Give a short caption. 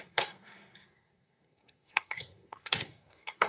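Tarot cards being dealt one by one from the deck onto a hard table top: irregular light clicks and slaps as cards are drawn and laid down.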